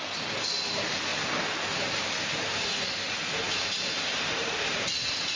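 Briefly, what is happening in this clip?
A rotary milking shed running.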